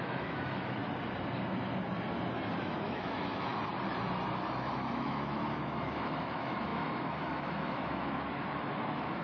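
Single-deck diesel bus driving past close by and moving away, its engine and tyre noise steady and loudest about halfway through, over general street traffic.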